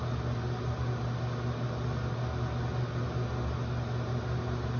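Steady low mechanical hum with an even hiss.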